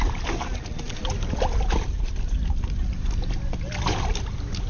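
A clear plastic weigh-in bag crinkling and rustling as bass are lifted from the boat's livewell into it. A steady low rumble runs underneath.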